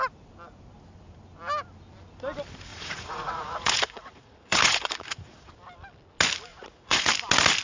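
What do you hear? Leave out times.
A few short goose honks.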